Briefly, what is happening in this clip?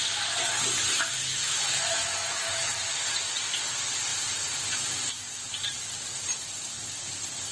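Peyek batter (rice-flour batter with peanuts) sizzling as it deep-fries in hot oil in a large wok.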